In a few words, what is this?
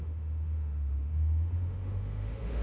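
fireworks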